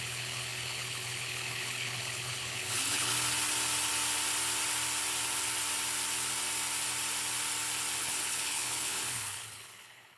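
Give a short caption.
Corded power saws, a Sawzall reciprocating saw and a flush-cut saw, running free without cutting, with a steady motor whine.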